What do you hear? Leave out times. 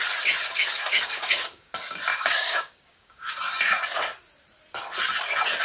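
Silicone spatula stirring and scraping thick whipped double cream in a glass mixing bowl, the blade rubbing against the glass in quick repeated strokes.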